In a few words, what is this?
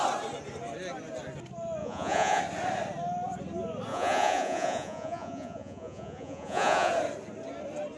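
crowd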